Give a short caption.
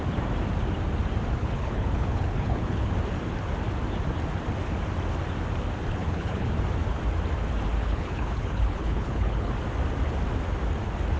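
Steady rush of a shallow, rocky river running over stones in riffles.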